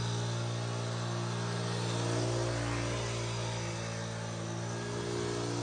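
Can-Am sport quad's single-cylinder engine running at fairly steady revs as the quad circles on concrete, its note rising and dipping only slightly.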